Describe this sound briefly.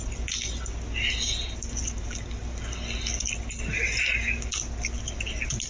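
A man biting and chewing a Burger King Philly Melt sandwich: scattered soft crunches and mouth clicks.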